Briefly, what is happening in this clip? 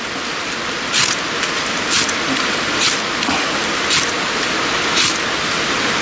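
A ferrocerium fire-starter rod being struck with a metal striker to throw sparks onto dry leaves.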